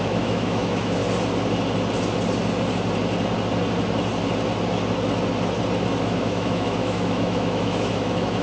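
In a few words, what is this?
machine hum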